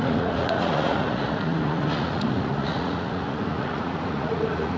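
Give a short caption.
Steady din of construction-site machinery and street traffic, with a few sharp knocks scattered through it.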